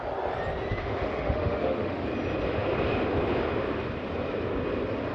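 Airbus A319-112 jet airliner on its landing roll, its CFM56 engines giving a steady rushing noise. A whine climbs in pitch from about half a second in, then holds, as the sound grows louder.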